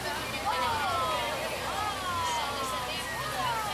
Main Street, Vancouver, BC, Canada - Main Street Car Free Festival